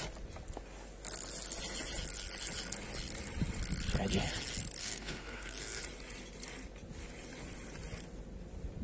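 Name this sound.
fishing reel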